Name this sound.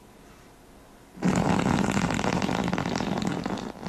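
rasping noise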